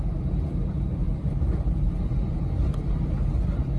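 Cabin noise of an Airbus A319-132 taxiing on the ground, heard inside the cabin by the window over the wing. It is a steady low rumble from its IAE V2500 engines at taxi power and the wheels rolling on the taxiway.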